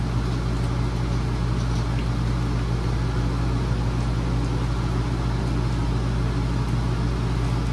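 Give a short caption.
A steady low mechanical hum from an appliance.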